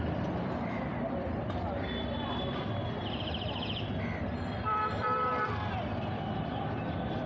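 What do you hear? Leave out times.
City street traffic.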